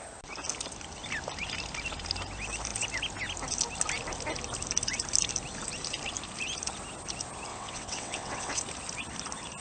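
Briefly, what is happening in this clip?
Duck calling, among many short, repeated bird calls.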